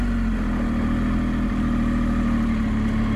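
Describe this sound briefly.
Triumph adventure motorcycle's engine running at low speed in a slow roll, its pitch rising and falling gently with small throttle changes.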